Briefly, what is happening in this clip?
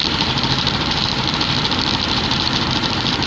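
Motorcycle engine running at a steady cruise, heard from the bike itself, under a continuous rush of wind and road noise.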